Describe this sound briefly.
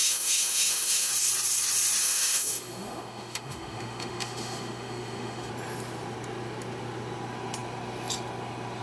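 Airbrush spraying Alclad II polished-aluminium lacquer, a steady hiss of air and paint in three passes.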